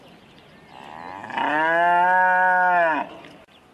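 A head of cattle mooing once, a single long, steady moo lasting just under two seconds, starting about one and a half seconds in.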